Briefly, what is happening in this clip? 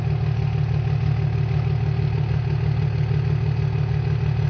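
Exhaust of a 2005 Dodge Ram 2500's 5.9-liter Cummins inline-six turbo diesel idling steadily, heard close to the open tailpipe of a stainless exhaust bypass setup.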